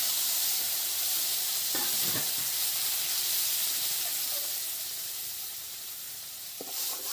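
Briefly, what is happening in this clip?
Onion-tomato masala sizzling in hot oil in a metal kadai while a metal spatula stirs it, scraping and clicking against the pan.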